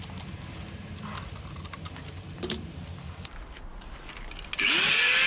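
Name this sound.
angle grinder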